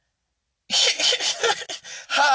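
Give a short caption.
A man's voice making a non-word vocal sound after a short silence.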